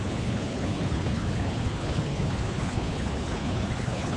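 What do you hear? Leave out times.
A small waterfall in two cascades pouring over rock ledges into a pool, making a steady, even rush of falling water.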